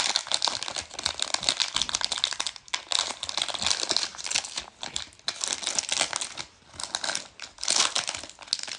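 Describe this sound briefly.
Plastic wrapper of a baseball card pack crinkled and torn open by hand.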